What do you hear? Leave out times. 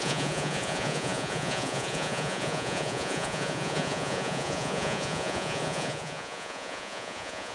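Heavy rain falling, a steady even hiss.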